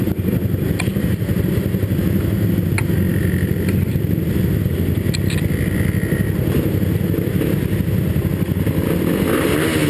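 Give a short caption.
Suzuki Raider 150 motorcycle engine running steadily at low revs, idling as the bike rolls in and stands at a fuel pump.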